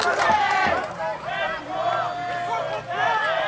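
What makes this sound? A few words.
crowd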